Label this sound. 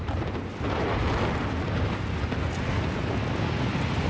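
building implosion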